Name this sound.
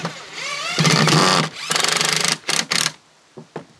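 impact driver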